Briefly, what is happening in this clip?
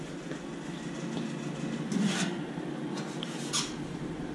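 Cooling fan of a three-phase MIG welder running steadily, the welder just switched on with only its fan going. Over it come a few metallic clunks and rattles.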